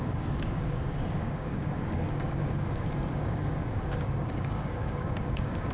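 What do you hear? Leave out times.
Typing on a computer keyboard: short runs of keystroke clicks with pauses between them, over a steady low hum.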